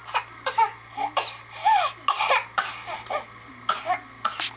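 An 8-month-old baby vocalizing excitedly: a rapid string of about a dozen short, breathy squeals and huffs, some with a quick rise and fall in pitch.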